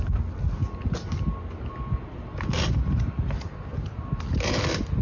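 Footsteps thudding on the trailer's rubber-matted aluminium side-load ramp as someone walks down it, with a faint repeating beep, like a vehicle's reversing alarm, in the first two seconds. Two brief rushes of noise come around the middle and near the end.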